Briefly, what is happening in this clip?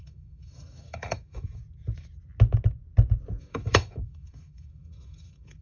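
Sharp plastic clicks and knocks of stamping gear handled on a craft table: a clear acrylic stamp block lifted and set down and a plastic ink pad case picked up and snapped shut.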